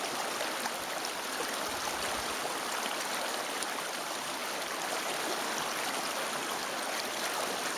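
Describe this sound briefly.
Shallow stream water splashing and trickling around a weathered log, a steady rushing.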